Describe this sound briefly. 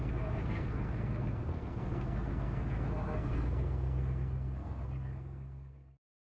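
Motorboat engine running steadily as the boat cruises, a low hum with water and wind noise over it.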